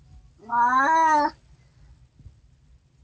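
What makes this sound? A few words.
cat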